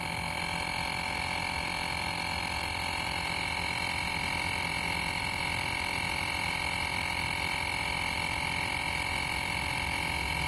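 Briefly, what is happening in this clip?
Portable electric tire inflator's compressor running steadily while pumping up a car tire.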